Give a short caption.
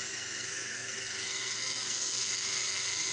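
Electric toothbrush running with a steady buzz while brushing a cat's teeth; its pitch dips briefly a few times as the head presses against the teeth.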